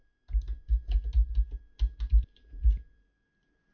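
Computer keyboard typing: a quick run of about a dozen keystrokes over some two and a half seconds, stopping about three seconds in.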